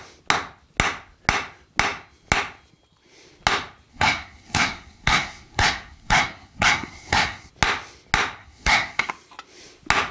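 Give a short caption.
Hand hammer striking a hot railroad spike on a steel anvil while drawing it out.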